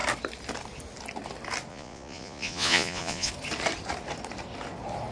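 Shiba Inu puppies play-fighting: scuffling and scrabbling on dirt and gravel, with a string of short sharp scuffs and clicks, the loudest about two and a half seconds in.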